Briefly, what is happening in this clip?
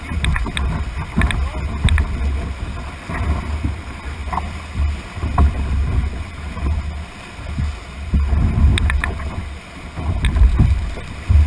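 Whitewater rapid rushing past and splashing against a canoe's hull, heard from a camera on its deck. Through it come irregular sharp knocks and splashes, over a low rumbling buffet on the microphone.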